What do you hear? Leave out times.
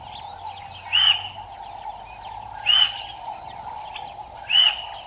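A dog barking, in single barks and short runs of barks. Before it come short repeated sounds.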